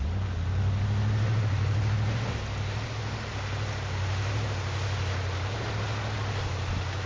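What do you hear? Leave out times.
Jeep Wagoneer engine running hard under load as the truck churns through an ice-covered water pool, breaking the ice.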